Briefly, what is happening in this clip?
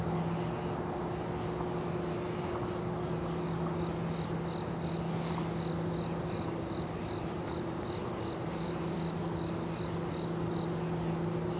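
A steady low mechanical drone with a hum that fades in and out, under a high, evenly pulsing insect trill.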